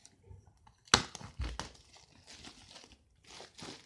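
Clear plastic shrink-wrap being torn and pulled off a hardcover comic book, with one sharp, loud tear about a second in followed by bursts of crinkling.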